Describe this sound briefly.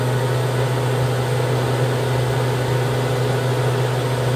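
Creality Falcon A1 enclosed laser engraver at work, its fume exhaust fan running steadily: a even rush of air over a low hum.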